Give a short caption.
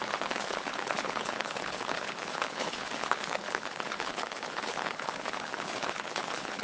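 Steady rain falling, with the quick ticks of many individual drops striking close by.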